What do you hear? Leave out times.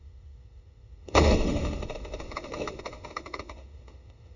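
Traditional bow shot.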